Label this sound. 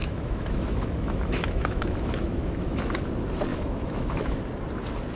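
footsteps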